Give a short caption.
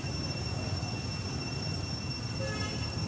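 Insects droning in a steady, unbroken high-pitched whine, over a low rumble of background noise.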